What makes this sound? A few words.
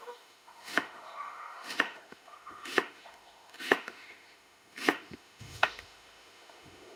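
knife chopping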